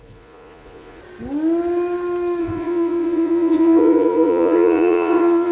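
Wolves howling: long, held howls overlapping one another, with another howl joining about three and a half seconds in.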